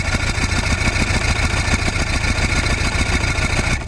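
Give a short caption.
Original Stanley steam car engine, a two-cylinder double-acting engine, running on compressed air.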